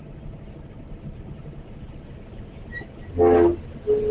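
Steady low hum of the truck's engine running, with a short loud horn blast about three and a half seconds in, followed by a brief second, single-pitched beep.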